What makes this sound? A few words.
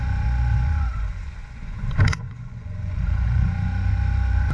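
outboard motor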